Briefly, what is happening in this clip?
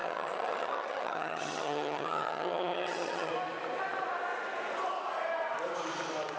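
Several voices shouting over one another in an echoing sports hall: corner coaches and spectators calling during a kickboxing bout.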